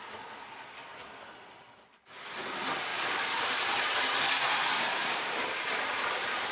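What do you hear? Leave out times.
Lionel 1588 Torpedo clockwork tinplate locomotive running on O gauge track: the wound spring motor whirring and the wheels clattering over the rails, its speed held steady by a centrifugal governor.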